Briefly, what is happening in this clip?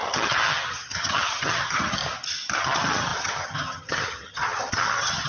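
Shovels and hoes scraping and scooping soil and broken stones in repeated strokes, with taps and knocks of the blades on stone.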